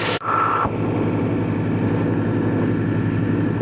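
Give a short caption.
Al-Ghazi tractor's diesel engine running steadily.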